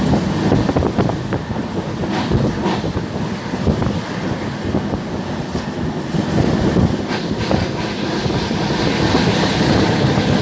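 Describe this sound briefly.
Moving passenger train heard from an open coach doorway: a steady rumble of wheels on rails, with a few sharp clicks as the wheels pass over rail joints, and wind rushing past the microphone.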